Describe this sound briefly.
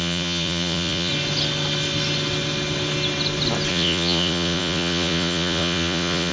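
A steady low hum made of several held tones.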